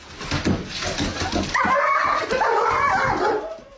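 A dog whining and yelping in a high, wavering voice for about two seconds, after a few knocks and scuffles. Another whine starts abruptly near the end.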